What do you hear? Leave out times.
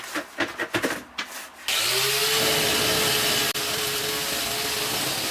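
Electric power tool fitted with a wire brush running against a used steel wheel rim, stripping rust and old paint, with a steady motor hum under the scratching.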